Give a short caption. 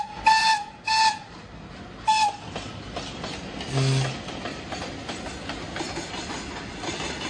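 Freight train rolling past with steady wheel and wagon rumble. The VL10 electric locomotive's T9 typhon sounds in short signal blasts.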